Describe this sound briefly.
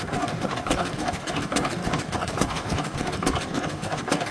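Vintage Lister stationary engine running steadily, with a quick, regular beat of firing strokes.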